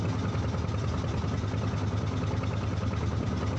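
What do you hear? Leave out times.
Wooden fishing boat's inboard engine running steadily under way: a constant, unbroken drone.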